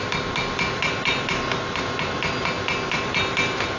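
Small hammer tapping steadily on a brass rivet pin, about four or five light, ringing strikes a second, peening it down to hold the horn and brass guard plates together.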